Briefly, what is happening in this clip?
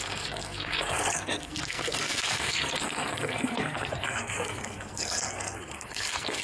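Water poured from a bowl over a crocodile carcass, splashing and trickling off the scales in uneven bursts.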